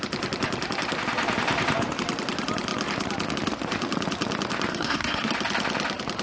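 Several paintball markers firing rapid, unbroken strings of shots: a fast, steady rattle of many pops a second.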